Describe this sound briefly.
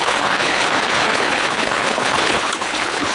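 Steady rain falling.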